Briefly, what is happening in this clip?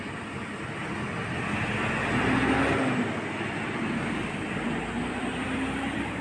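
A city bus driving off past the microphone.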